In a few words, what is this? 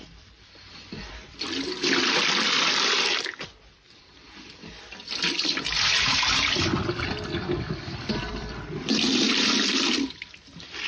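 sponge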